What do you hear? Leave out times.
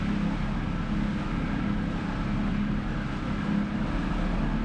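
Motorboat engine running steadily, its hum wavering slightly in pitch.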